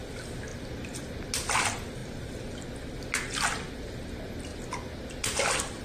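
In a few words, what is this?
water balloon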